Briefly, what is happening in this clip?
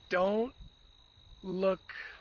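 Insects trilling steadily with a thin, high, unbroken tone, over a low wind rumble on the microphone.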